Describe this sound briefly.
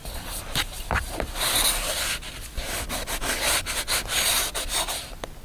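A metal tool scraping and rubbing across paper in scratchy strokes.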